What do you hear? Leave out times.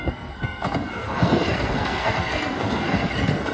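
Level crossing alarm ringing over and over as a Keisei 3000 series electric train approaches.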